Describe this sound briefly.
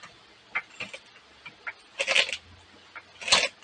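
Hydraulic floor jack being pumped by its handle to lift the car, a string of clicks and short strokes.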